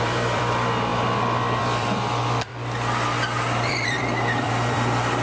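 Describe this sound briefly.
Industrial vacuum running steadily, a loud hum with rushing air as its floor tool sucks spilled Portland cement dust off a concrete floor.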